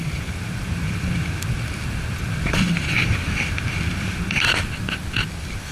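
Wind rushing over the microphone of a camera on a paraglider in flight: a steady low rumble, with two sharp pops about four and a half and five and a half seconds in.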